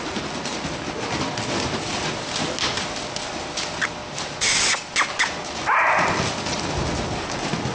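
Young Quarter Horse colts moving loose on soft arena footing, their hooves faint under a low background. About four and a half seconds in there is a loud, sharp hiss, then two quick clicks, then a short rush of noise.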